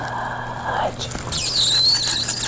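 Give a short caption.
A woman's whispered, breathy voice.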